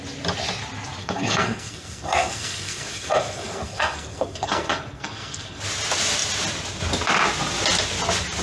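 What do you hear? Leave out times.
Hand tools clinking and clicking against the steel transmission bracket and bolts of an LG top-load washer as the transmission is unbolted with a 10 mm socket: irregular sharp metallic clinks.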